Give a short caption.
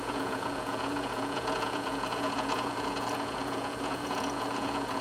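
Drill press motor running steadily with a constant whine while its small bit drills a hole into pine.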